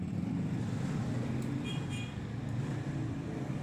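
Road traffic noise: a steady low engine rumble, with two short high beeps about two seconds in.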